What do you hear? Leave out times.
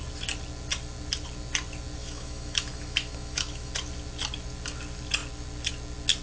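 Close-miked chewing of food.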